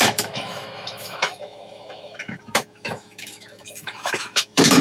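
Scattered small clicks and taps from hands handling things at a workbench, over a faint steady hum, with one louder knock shortly before the end.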